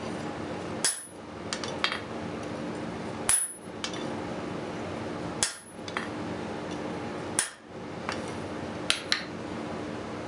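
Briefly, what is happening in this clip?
Blacksmith's hand hammer striking hot steel on an anvil while forging a small rivet.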